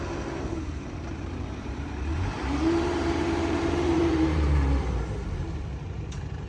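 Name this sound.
truck engine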